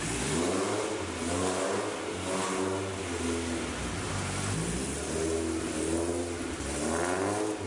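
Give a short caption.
Exhaust of a Rotrex-supercharged Mini's four-cylinder engine, through a custom 3-inch exhaust, blipped up and down over and over.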